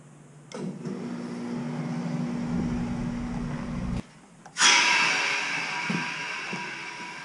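Forced-air shop heater's blower fan starting up about half a second in with a steady low hum, as the thermostat calls for heat. It cuts off abruptly, and half a second later a louder rushing noise starts suddenly and slowly fades.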